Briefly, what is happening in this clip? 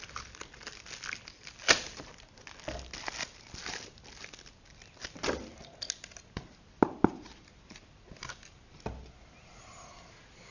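Clear plastic release film crinkling and tearing as it is peeled off a foam mold and away from a freshly cured fiberglass sump shell, with a few sharp cracks as the layup parts from the mold.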